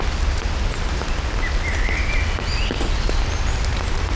forest edge, mariborski otok - raindrops, umbrella
Kamnica, Slovenia, 27 April 2014, 19:40